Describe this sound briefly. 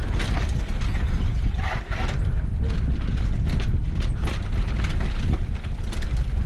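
Mountain bike rattling over cobblestones at speed, a constant stream of knocks and jolts from the frame and wheels, under heavy wind rumble on the handlebar camera's microphone.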